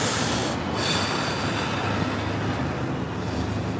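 Steady city street noise: traffic running along a downtown street.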